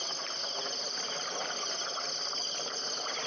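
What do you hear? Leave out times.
Steady night chorus of insects with a high pulsing trill, over irregular wet lapping and splashing from a leopard drinking at the water's edge.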